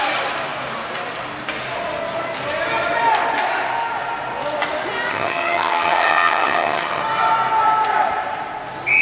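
Youth ice hockey play: high voices calling out across the rink, with sticks and puck clicking on the ice. Near the end a referee's whistle blows one short steady blast.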